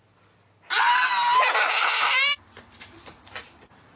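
A girl's loud, high-pitched shriek, starting about half a second in and held for nearly two seconds, followed by a few faint knocks.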